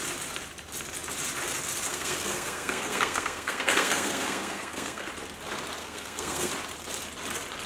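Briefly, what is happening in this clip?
Thousands of cardboard jigsaw puzzle pieces pouring out of a plastic bag onto a tabletop, mixed with the bag's crinkling. The rattling patter is continuous.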